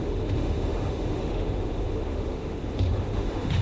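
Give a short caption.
Steady low rumble of background noise, with a few sharp knocks of a soccer ball being kicked.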